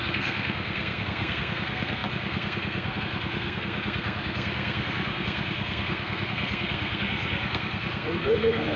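An engine running steadily, with an even, fast-pulsing sound. A person's voice is heard briefly near the end.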